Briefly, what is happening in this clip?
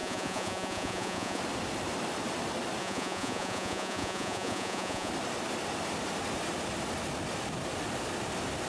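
Mountain waterfall below a lake's spillway, whitewater cascading down rock slabs in a loud, steady rush.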